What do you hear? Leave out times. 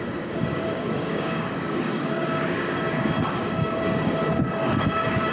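Airbus A350-1000's twin Rolls-Royce Trent XWB turbofans at takeoff power during the takeoff roll and rotation.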